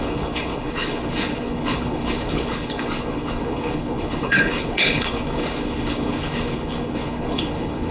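Two sharp clinks of dishes or cutlery about half a second apart, near the middle. Faint clicks of mouth-closed chewing run under them, over a steady low hum.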